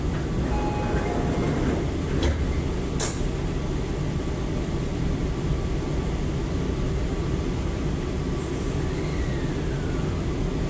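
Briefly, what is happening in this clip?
Sliding doors of a Tobu 60000 series electric train closing. A short falling two-note door chime plays.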